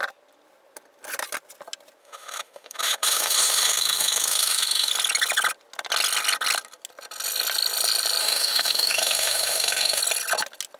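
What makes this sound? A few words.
hand saw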